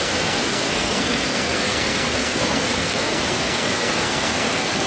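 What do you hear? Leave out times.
Steady rush of flowing stream water, with an occasional light click.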